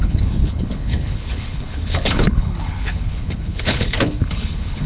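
Steady low rumble of the boat's engine. Two short bursts of clicking and rattling, about two and four seconds in, come from handling a seabass in a landing net with a fish grip while unhooking the lure.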